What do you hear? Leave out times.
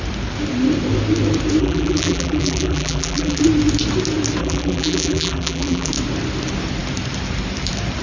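Steady rain falling on wet pavement.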